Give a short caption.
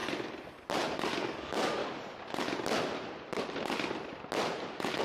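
A 25-shot fan cake of fireworks firing.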